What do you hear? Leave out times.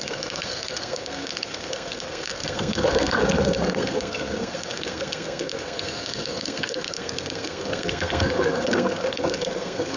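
Underwater sound through a camera housing.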